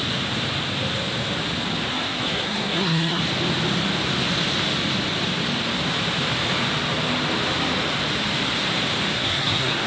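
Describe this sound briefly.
Steady hiss of rain and of traffic driving on a wet city road.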